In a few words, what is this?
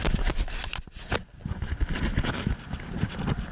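camera handling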